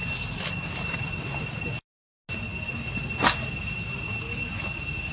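Steady high-pitched insect drone held on two even tones over a low outdoor rumble. The sound cuts out completely for about half a second a little over one and a half seconds in. A single sharp click comes about three seconds in.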